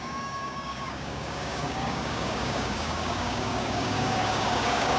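Car engine running, with tyre and road noise, growing steadily louder.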